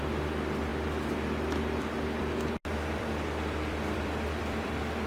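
A steady, low machine hum runs unchanged throughout, with the sound cutting out completely for a split second about halfway through.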